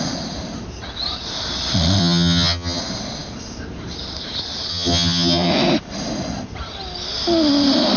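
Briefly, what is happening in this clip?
A Staffordshire bull terrier snoring in deep sleep.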